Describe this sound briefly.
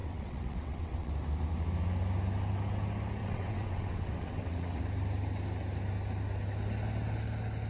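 Heavy diesel engine of earthmoving machinery running under changing load.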